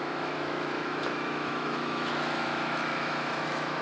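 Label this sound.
diesel engine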